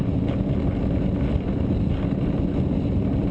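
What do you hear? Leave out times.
36-foot Cigarette Gladiator offshore powerboat under way at a steady speed: a constant engine drone with an unchanging pitch, mixed with the rush of wind and water over the hull.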